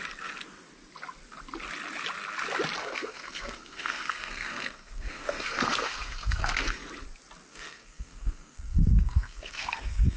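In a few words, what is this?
fishing reel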